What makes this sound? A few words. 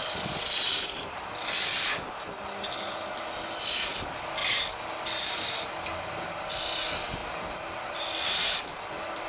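wood lathe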